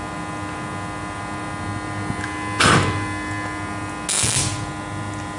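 Homemade gas burner with automatic ignition and flame control, under a steady electrical hum. A sharp gust of breath near the 3-second mark blows the flame out, and a second rushing burst of noise follows about a second and a half later as the automatic igniter relights the burner.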